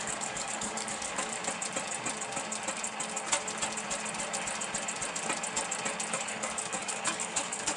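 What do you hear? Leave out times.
Restored Guyot type C stationary engine running steadily, with a rapid, even knocking beat.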